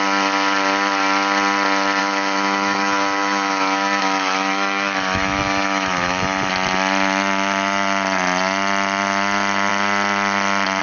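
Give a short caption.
Boll Aero 1.8 model diesel engine running steadily at about 6,000 rpm, driving a 9.5 x 6 propeller.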